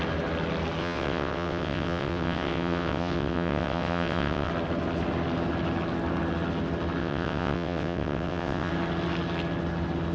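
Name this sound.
engine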